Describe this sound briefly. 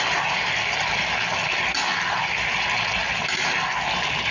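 Chicken curry sizzling steadily in a kadhai.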